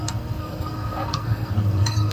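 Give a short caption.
Soldering iron and wire handled on an amplifier circuit board: a few scattered light clicks and taps, over a faint steady hum.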